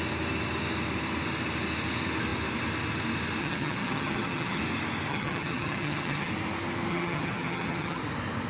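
Heavy diesel engines of a Hitachi Zaxis 350 excavator and a Hino 500 dump truck running steadily under load as the excavator lifts the bogged-down truck out of the mud. A held tone in the engine noise fades out about seven and a half seconds in.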